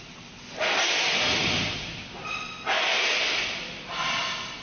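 Plastic stretch film pulled off its roll through the wrapper's film carriage in two long pulls about two seconds apart. Each pull starts as a sudden loud rustling hiss that fades. A brief squeak comes between them.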